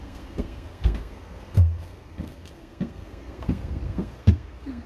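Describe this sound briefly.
Footsteps and knocks going up the stairs of a bi-level Amtrak Superliner coach and along its upper-level aisle: a dozen or so irregular thumps.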